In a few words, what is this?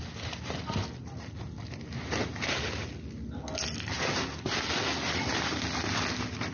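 plastic packaging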